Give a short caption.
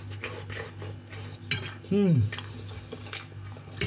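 Metal fork scraping and clicking on a ceramic plate as it cuts into a meatball in sauce.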